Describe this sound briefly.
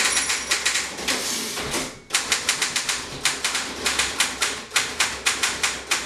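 1932 Royal No. 10 standard manual typewriter being typed on steadily: a rapid run of typebar strikes with a few brief pauses.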